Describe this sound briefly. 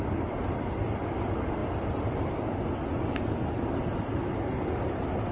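Steady high-pitched chorus of summer insects, a dense shrill trilling, over a broad low background hum.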